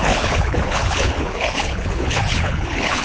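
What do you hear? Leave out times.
Beach ambience: wind buffeting the microphone over a steady wash of small waves.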